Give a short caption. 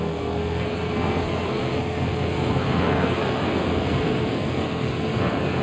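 Outboard motor of a coaching launch running steadily under a constant hiss of water and wind.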